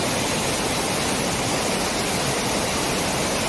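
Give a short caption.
Mountain stream rushing over rocks in white-water rapids.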